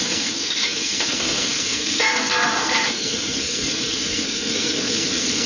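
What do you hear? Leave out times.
Vegetables stir-frying in a hot seasoned wok: steady, loud sizzling, with a metal wok spatula scraping and clicking against the pan.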